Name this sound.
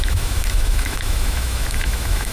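ticking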